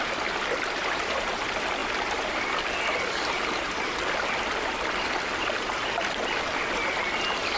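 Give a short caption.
Steady rushing, trickling sound of running water, like a flowing stream, unchanging throughout.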